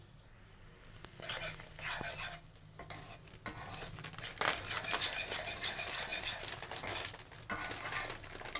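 Metal spatula stirring and scraping onions and spice powders around a kadai while they fry in sizzling oil, starting about a second in. Sharp clinks of the spatula against the pan come more often toward the end.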